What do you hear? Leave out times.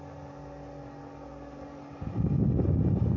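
Steady mechanical hum with several held tones and a low pulsing underneath.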